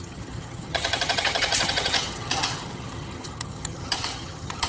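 Airsoft rifle firing on full auto: a rapid burst of about a second and a half starting about half a second in, then a short burst and a few single shots near the end.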